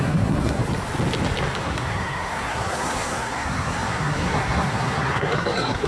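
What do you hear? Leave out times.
Diesel freight locomotives out of sight working hard under heavy throttle: a steady engine drone with a low hum, its note shifting a couple of times.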